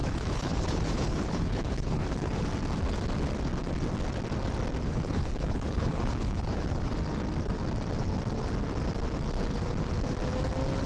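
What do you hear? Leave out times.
Loud, steady wind noise on a microphone carried at road speed.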